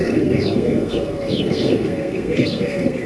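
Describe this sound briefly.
Many small birds chirping in quick, short notes, with a pigeon-family bird cooing in repeated phrases.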